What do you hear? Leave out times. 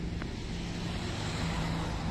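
City buses driving round a roundabout, engines running.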